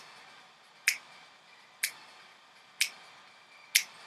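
Finger snaps keeping the beat for a cappella singing: five sharp snaps, evenly spaced about a second apart.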